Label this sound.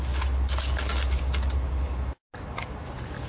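cardstock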